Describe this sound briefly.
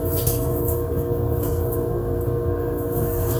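Soft, faint pats of hands shaping raw ground turkey into a burger patty, over a steady kitchen appliance hum.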